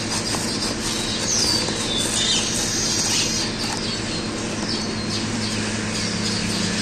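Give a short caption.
Birds chirping faintly in short calls, over a steady low hum, with small soft snips of scissors cutting paper.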